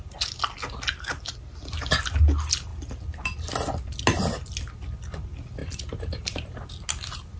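Close-up eating sounds: chewing and crunching of green mango salad and stir-fried noodles, in short, irregular crunches and mouth sounds, with one louder crunch about four seconds in.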